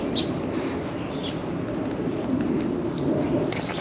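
Steady wash of wind and water around a kayak, with two faint short high chirps about half a second and one and a half seconds in.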